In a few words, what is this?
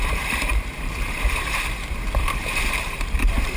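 boat paddles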